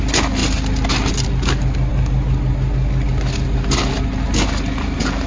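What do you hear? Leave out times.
Scattered light crunches and clicks of footsteps on gravel, over a steady low hum.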